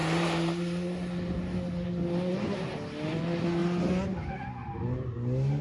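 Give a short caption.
Toyota JZX100's straight-six engine revving up and down again and again as the car drifts.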